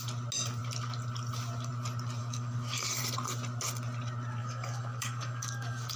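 Spoon clinking and scraping against a plate of food while eating, in scattered short clicks with one longer scrape about two and a half seconds in. A steady low hum runs underneath.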